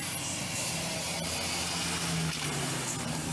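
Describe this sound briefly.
Chevrolet 5.3L V8 engine of a pickup running steadily at idle.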